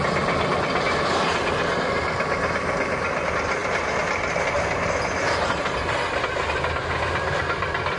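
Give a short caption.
Shantui SD22F crawler bulldozer working: its diesel engine running steadily under load, with the steel tracks clanking and rattling as it moves.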